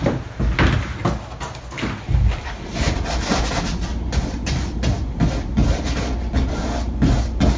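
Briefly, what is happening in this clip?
Paintbrush scrubbing paint onto a stretched canvas in many short, repeated strokes: a faint, soft rubbing.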